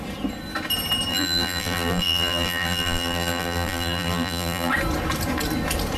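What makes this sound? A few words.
wind chimes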